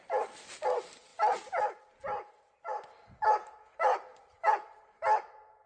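Hunting hound barking treed at the base of a tree, a steady string of short barks about one every half second with a brief pause about two and a half seconds in: the tree bark that signals the dog has its quarry up the tree.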